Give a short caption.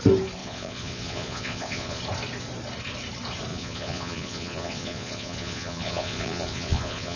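Handheld shower sprayer running water onto a large dog's soaked coat in a bathtub, a steady hiss of spray.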